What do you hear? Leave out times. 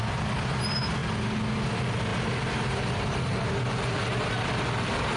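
Busy street traffic: a crowd of motor scooter engines running and pulling away close by, mixed with passing cars and trucks in a steady, loud rumble.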